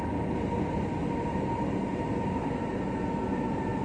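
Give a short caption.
Elevated metro train running, heard from inside the car: steady rumble and rail noise with a clear whine that slowly falls in pitch as the train slows.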